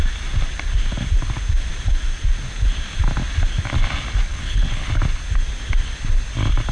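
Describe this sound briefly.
Dog sled running over a packed, groomed snow trail: a steady low rumble of the runners, with an uneven run of knocks and thumps as the sled rides over bumps.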